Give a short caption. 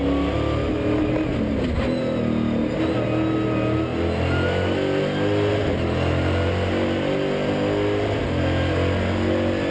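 Stock Car race car's V8 engine heard from inside the cockpit, its pitch stepping up and down.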